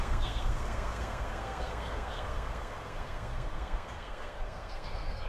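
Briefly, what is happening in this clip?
A flock of small birds, sparrows at the feeders, chirping: many short, high chirps scattered throughout, over a steady low rumble.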